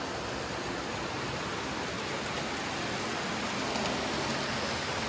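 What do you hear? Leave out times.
Model trains running on a multi-track layout: a steady, hissing rattle of small wheels on rail joints and the hum of their motors.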